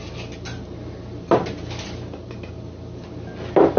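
Kitchenware being handled on a tabletop as flour is measured into a food processor jar: measuring cups and glassware knocking and clinking. There is a light tap, a sharper knock about one and a half seconds in, and the loudest, a double knock, near the end.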